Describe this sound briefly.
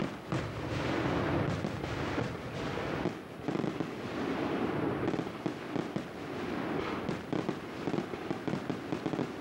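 Aerial fireworks display: a rapid, irregular string of shell bursts and bangs.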